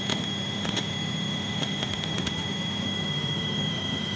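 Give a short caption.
Steady high-pitched electrical whine over a low hum, from the rally car's intercom and recording feed rather than the engine.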